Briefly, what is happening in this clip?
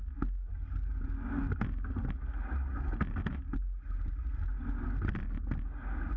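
Wind buffeting the microphone of a camera riding on a moving rowing shell, over water rushing along the hull, with frequent short knocks and clicks from the boat's oars and fittings.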